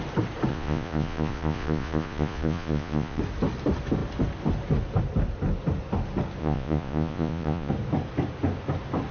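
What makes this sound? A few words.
conveyor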